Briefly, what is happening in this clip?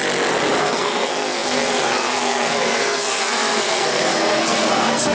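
Several E-Mod race car engines running around an asphalt oval, their pitch rising and falling again and again as cars pass and accelerate.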